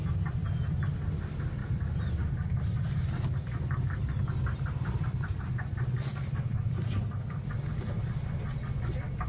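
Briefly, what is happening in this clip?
Sportfishing boat's engine running with a steady low rumble, under runs of rapid, evenly spaced clicking from a fishing reel as line is worked during a fight with a hooked marlin.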